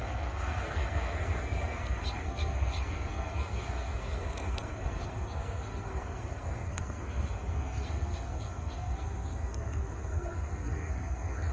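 Scattered short bird chirps over a low, steady rumble of outdoor background noise.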